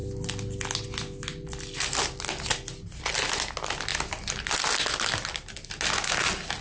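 Foil and plastic wrapper of a Cadbury milk chocolate bar crinkling as it is peeled open by hand, in a run of quick crackles that gets loudest around the middle.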